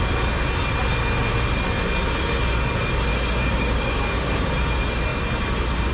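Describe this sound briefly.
Car ferry's engines running with a steady low rumble and a thin, steady high tone above it, as the boat pulls in to dock.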